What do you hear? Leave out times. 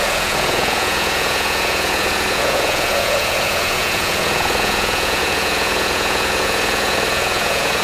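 Makita JR3050T corded reciprocating saw running steadily under load, its Bosch S 1542 K wood blade cutting through a thick timber beam.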